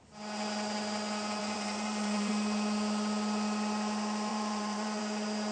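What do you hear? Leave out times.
Hand-held electric sander starting up and running with a steady hum while sanding a hardwood lip banding flush with a plywood shelf.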